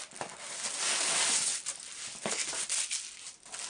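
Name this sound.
wrapping paper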